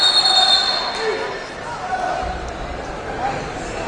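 A referee's whistle blown once, a shrill steady note lasting about a second, signalling a stoppage in the wrestling bout. Crowd voices carry on underneath in the gym.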